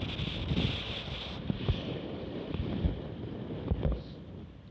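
Water rushing and splashing along the hull of a Laser Radial sailing dinghy under way, with wind buffeting the microphone. A few sharp slaps of water sound about one and a half seconds in, and the loudest pair comes close together a little over three and a half seconds in.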